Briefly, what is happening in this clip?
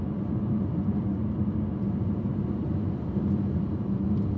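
A car driving at a steady speed: engine and tyre noise on the road make an even drone with a steady low hum.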